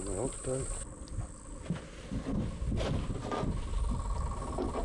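A short buzzing, croaking sound at the start, then a few knocks and handling sounds on the deck of a small boat while a freshly caught fish is dealt with.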